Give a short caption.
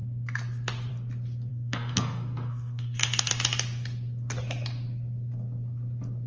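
POSCA paint marker shaken hard, its mixing ball rattling inside in a quick burst of about eight clicks, after a few lighter clicks and a knock of a marker being capped and set down on the table.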